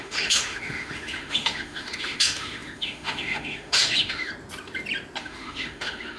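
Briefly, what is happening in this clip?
Budgerigars chirping and chattering in short calls, with several louder bouts of calling.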